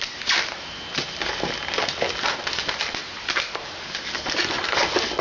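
Inflated latex modelling balloons being handled and squeezed by fingers: scattered short squeaks and crackly rubbing clicks of the rubber, growing busier in the second half.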